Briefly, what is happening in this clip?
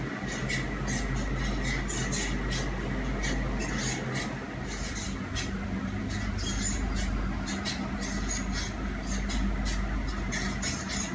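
A steady low hum with a rapid, irregular scatter of small, sharp, high clicks and ticks over it.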